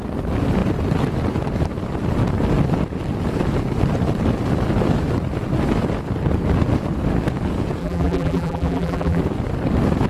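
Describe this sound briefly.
Steady rush of wind buffeting the microphone, mixed with road and tyre noise from a car driving at highway speed.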